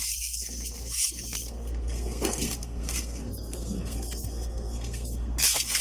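Clear plastic packaging rustling and crinkling as the parts of a microphone kit are handled and lifted out, louder for a moment near the end.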